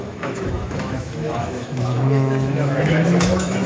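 A few sharp knocks and steps from a longsword bout under the murmur of onlookers' voices. Near the end a voice holds one long, slowly rising note.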